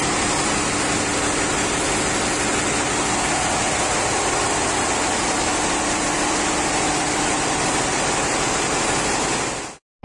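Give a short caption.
Steady, loud machinery noise of a ship's engine room, where the auxiliary diesel generator engines are running.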